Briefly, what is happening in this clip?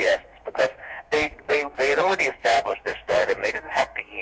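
Only speech: a man talking continuously in a radio interview.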